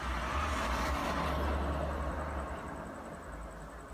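A road vehicle passing close by, heard from inside a stationary car: its engine rumble and tyre noise swell and then fade away over about two to three seconds.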